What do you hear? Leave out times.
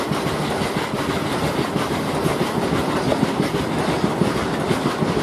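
Loaded BOXN open freight wagons rolling past close at speed: a steady rumble with rapid clickety-clack of the wheels over the rail joints.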